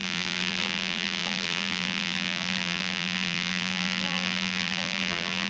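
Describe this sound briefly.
Steady hiss and rumble of HO scale model freight cars' metal wheels rolling along the track as a long train passes close by, over a low steady hum.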